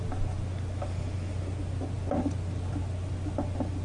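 Small clicks and taps of a screwdriver and small screws working on metal dial brackets inside a wooden radio cabinet, with one sharper click about two seconds in and a few more near the end. A steady low hum runs underneath.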